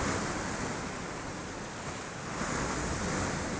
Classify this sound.
Soundscapes > Nature